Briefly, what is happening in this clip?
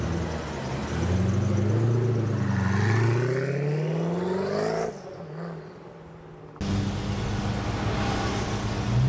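Koenigsegg Agera R's twin-turbo V8 revving hard several times, the pitch rising and falling.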